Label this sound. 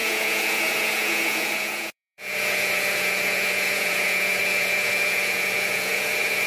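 blender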